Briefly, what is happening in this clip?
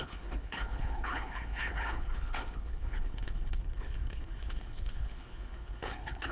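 Metal tongs poking and rearranging burning lump charcoal in a sheet-metal charcoal stove: irregular clicks and clinks of charcoal on metal.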